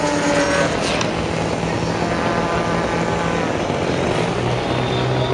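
Electric RC hotliner's motor and propeller whining in flight. The whine falls in pitch during the first second as the model passes, then settles into a steady distant drone that drops a little lower about four and a half seconds in.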